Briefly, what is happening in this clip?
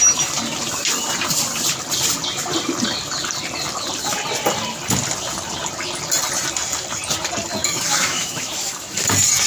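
Steel spatula clinking and scraping against a steel kadai as rohu fish curry simmers and bubbles.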